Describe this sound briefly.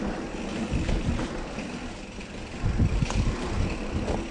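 Mountain bike riding down a dirt trail: a continuous rumble and rattle of tyres and bike over the ground, with a few sharper knocks from bumps.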